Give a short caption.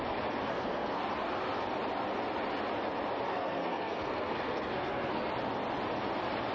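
RS-25 liquid-hydrogen rocket engine (Space Shuttle Main Engine) firing on a static test stand: a steady, even rush of exhaust noise that holds the same level throughout.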